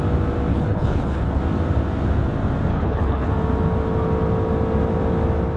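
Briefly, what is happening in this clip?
Car at high speed on the motorway, heard from inside the cabin: a steady engine drone under heavy tyre and wind noise, holding level throughout.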